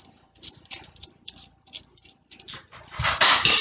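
Copper pennies clicking against one another as they are pushed around and sorted by hand on a cloth, a string of short light clicks, then a louder, noisy burst lasting under a second near the end.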